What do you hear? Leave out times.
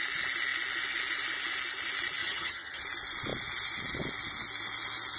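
Steady rush of running water with a low hum, from a swimming pool's circulation pump and return jet.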